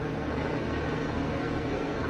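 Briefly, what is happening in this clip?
Volkswagen Arteon idling in a workshop: a steady low engine hum.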